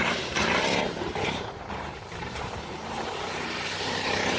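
Pickup truck engine, a 1997 Chevrolet Silverado, revving hard as the truck spins its tyres through a dry dirt field, the revs rising and falling and climbing again near the end.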